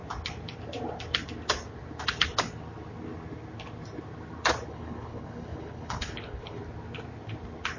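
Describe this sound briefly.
Computer keyboard being typed on: quiet, irregular keystroke clicks, some in quick runs and some singly, with short pauses between words.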